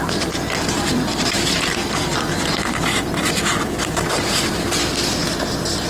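Origami paper rustling and crinkling, with irregular soft clicks, as a folded paper unit's flap is tucked into another unit's pocket.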